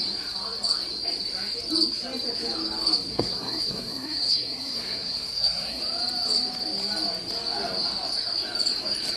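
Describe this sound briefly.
A cricket singing: one continuous high-pitched trill that never breaks, with faint, irregular background noise beneath it.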